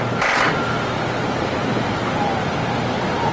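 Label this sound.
train cab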